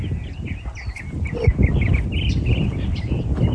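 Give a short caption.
Several wild birds chirping and calling over a low rumble of footsteps and wind on the microphone.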